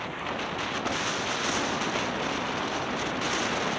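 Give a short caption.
Steady rushing road and wind noise from a moving vehicle, growing gradually louder.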